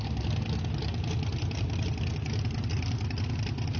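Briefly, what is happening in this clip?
Race pickup trucks' engines idling loudly at close range, with a few short throttle blips.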